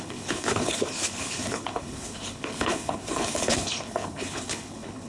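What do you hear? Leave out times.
Light, intermittent rustling and crinkling of a paper gift bag and its ribbon being handled, with scattered soft taps as a small box and a cloth pouch are taken out. A few louder rustles stand out.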